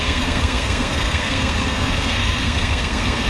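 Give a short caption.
Loud, steady wind rush of skydiving freefall buffeting a helmet-mounted camera's microphone.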